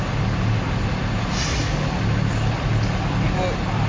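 Street traffic: a heavy vehicle's engine running with a steady low rumble, and a short hiss about one and a half seconds in.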